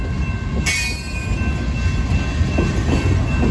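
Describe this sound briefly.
Freight train cars rolling past at close range.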